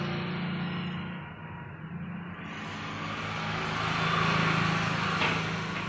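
A steady engine-like drone that swells about three and a half to four and a half seconds in and then eases off, with a sharp knock near the end.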